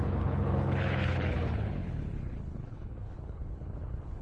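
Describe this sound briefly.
Paramotor engine and propeller running steadily at cruise power.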